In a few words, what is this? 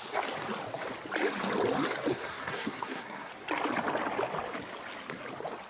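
canoe paddle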